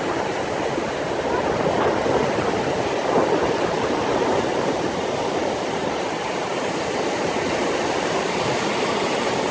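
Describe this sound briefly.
Sea surf breaking and washing up over a sandy beach.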